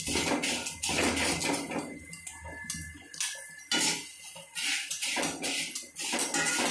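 Metal utensil scraping and stirring crisp fried corn flakes around an iron kadhai: runs of quick scrapes and dry rattles, with a short pause and a single clack in the middle.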